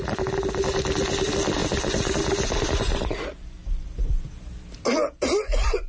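A bong hit: water bubbling fast and rattly through a bong with a steady low note under it. It stops about three and a half seconds in, and after a pause harsh coughing starts about five seconds in.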